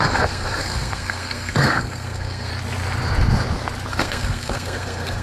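Mountain bike rolling over wet gravel and onto wet pavement: a steady tyre noise with the bike rattling, and a few sharp knocks, the loudest just under two seconds in.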